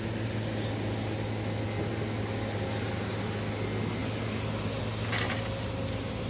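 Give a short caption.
Heavy diesel engines of an excavator and a loaded tipper truck running steadily in a low drone, with a few short knocks during the work.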